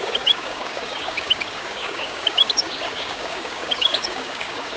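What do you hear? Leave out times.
Small songbirds chirping, many quick high chirps scattered throughout, over a steady hiss like running water.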